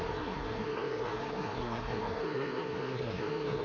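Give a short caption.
Suzuki GSX-R1000 inline-four at part throttle with pitch rising slowly.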